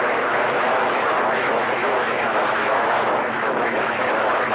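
CB radio receiver on channel 28 (27.285 MHz) putting out steady static hiss with a faint low hum beneath it, with no transmission coming through.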